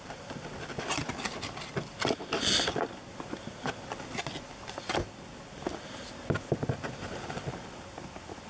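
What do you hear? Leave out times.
Cardboard trading cards handled one at a time in the hands, with irregular sharp clicks and short sliding scrapes as each card is moved off the stack.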